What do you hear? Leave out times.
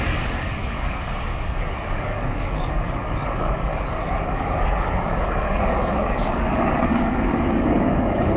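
Twin General Electric J79 turbojets of an F-4E Phantom II in afterburner as the jet climbs away.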